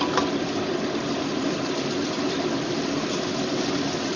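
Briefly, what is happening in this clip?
Sliced onions and red peppers sizzling steadily in a paella pan over a gas burner.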